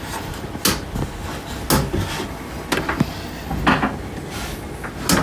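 A series of sharp clicks, about one a second, five in all, over quiet room noise.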